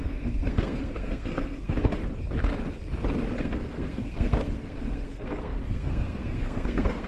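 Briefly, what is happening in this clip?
Mountain bike riding down rocky dirt singletrack: tyres rolling and crunching over dirt and stones, with a constant rattle and many small knocks from the bike over bumps.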